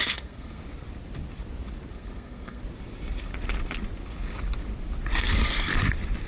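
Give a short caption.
Knit mittens and clothing rubbing against the camera in three short bursts of rustling.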